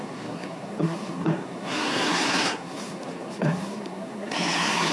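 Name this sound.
sandpaper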